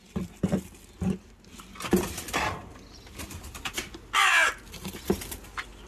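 A crow cawing once, harsh and loud, about four and a half seconds in, among several sharp knocks and thumps.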